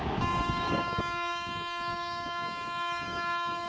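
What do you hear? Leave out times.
Passenger trains going by at speed, a steady rush of wheels on rails.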